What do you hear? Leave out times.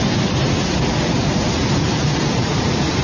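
Muddy flash-flood torrent rushing down a street and carrying cars along: a steady, dense roar of water.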